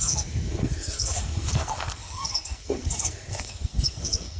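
African wild dogs scuffling and tearing at meat, with short high-pitched calls scattered throughout.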